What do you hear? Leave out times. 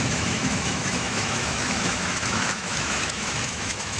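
Several Plarail Advance battery-powered toy shinkansen trains running on plastic track: a steady whirr of small electric motors mixed with the rattle of wheels on the rails.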